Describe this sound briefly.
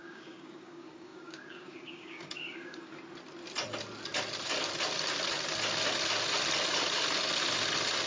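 Straight-stitch sewing machine stitching cloth at speed.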